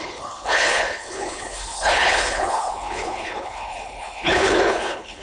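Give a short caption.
A woman breathing hard from exertion as she does bicycle crunches.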